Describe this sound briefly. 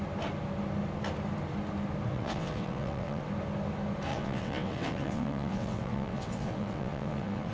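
Scissors snipping through brown pattern paper, a sleeve pattern being cut out along its curve.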